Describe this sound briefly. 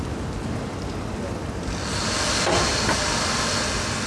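Low rumble of a pickup truck pulling a boat trailer up a wet boat ramp.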